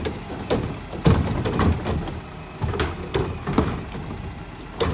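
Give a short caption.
Mack front-loader garbage truck with a Curotto-Can arm running on hydraulics over its diesel engine.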